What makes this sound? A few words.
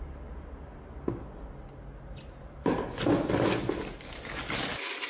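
plastic bag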